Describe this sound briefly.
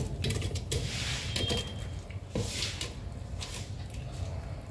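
Watermelon chunks dropped by hand from a ceramic plate into a plastic blender jar: irregular soft knocks and clicks of the wet fruit and the plate against the jar.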